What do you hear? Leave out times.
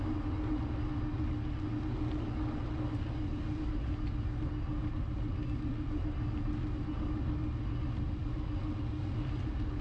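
City street traffic with a steady low rumble and hum.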